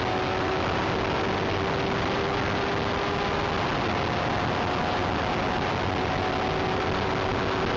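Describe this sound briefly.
Formula Predators single-seater racing car's engine running hard at high revs, heard loud and close from a camera mounted on the car; its pitch holds nearly steady with a few small dips and rises, over a constant rush of wind and road noise.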